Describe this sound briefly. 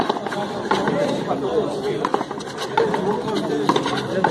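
Frontón handball rally: repeated sharp smacks of the ball struck by hand and hitting the court's wall, over a steady murmur of spectators' voices.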